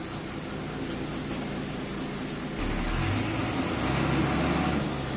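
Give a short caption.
Bus diesel engine heard from the driver's cab while driving, its note rising and falling several times with brief drops in level.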